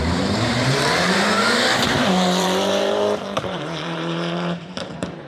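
A racing car's engine at full throttle, its pitch climbing hard with a quick upshift about two seconds in. The sound drops away suddenly after about three and a half seconds to a steadier, lower engine note, followed by a few sharp cracks near the end.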